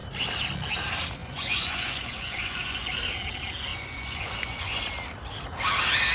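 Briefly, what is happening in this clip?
Electric drive motors and gears of 1/24-scale Axial SCX24 RC crawlers whining as they climb a steep dirt hill. The whine comes and goes with bursts of throttle.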